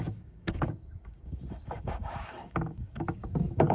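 Raw beef tenderloin being trimmed and handled on a wooden cutting board: irregular knocks of the knife and meat against the board, and rubbing of hands on the meat, with a short rasping stretch a little past the middle.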